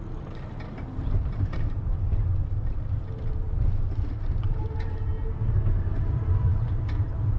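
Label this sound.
wind noise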